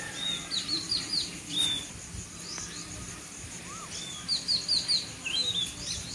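Birds calling: scattered chirps and, twice, a quick run of four or five high notes that each fall in pitch, over a faint steady insect trill.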